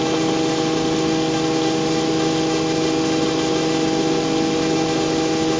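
Steady hum and hiss of a Robinson R44 helicopter's engine and rotors while it hovers down to a landing, heard through the cockpit intercom. Several fixed tones sit over an even hiss and hold level throughout.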